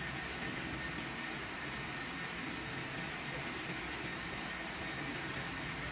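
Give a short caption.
Large engine lathe running steadily while its tool makes the final reboring cut inside a big metal pressure-pad ring. It is a steady machine noise with a thin, high, unbroken whine over it.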